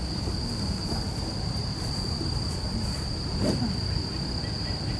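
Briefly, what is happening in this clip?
Insects chirring in one steady, unbroken high-pitched trill, with a low even background hum of open air beneath.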